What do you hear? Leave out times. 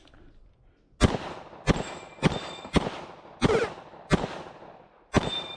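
Rapid strings of gunshots.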